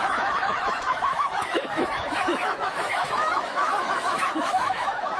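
Several people laughing together in a dense, steady wash of chuckles and snickers.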